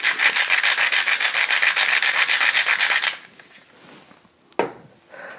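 Hand salt grinder being twisted, grinding salt with a rapid, even grating rhythm for about three and a half seconds, then stopping; a single light click follows near the end.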